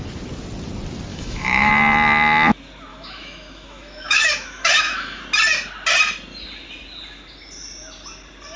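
A camel's long call, held for about a second and cut off suddenly. Then four short, harsh calls about half a second apart, with faint high bird chirps after them.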